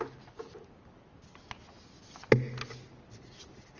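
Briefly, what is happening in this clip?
Paper rustling and being shuffled at a lectern, close to the microphone.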